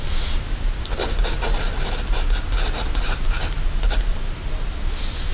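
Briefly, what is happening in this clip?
Mechanical pencil writing on lined spiral-notebook paper: a run of quick scratchy strokes and small ticks of the lead, broken by a couple of short pauses.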